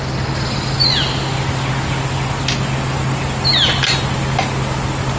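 A bird calls twice with short, falling whistled chirps, about half a second in and near three and a half seconds in, over a quiet open-air background. A few faint sharp clicks sound too, the clearest about three and a half seconds in.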